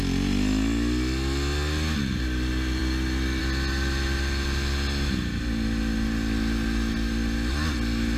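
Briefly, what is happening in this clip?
Dirt bike engine running under the rider.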